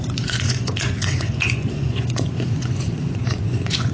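A person chewing a Rice Krispies treat close to the microphone: scattered mouth clicks and smacks, the sharpest around one to one and a half seconds in.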